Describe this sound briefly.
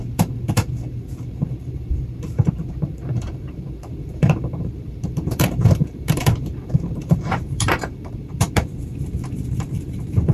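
Irregular clicks, taps and knocks of small metal and plastic parts being handled and fitted by hand, as an RC crawler's suspension links and axle are assembled.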